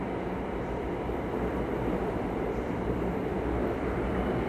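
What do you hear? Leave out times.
Interior of a Singapore MRT Circle Line train running through a tunnel.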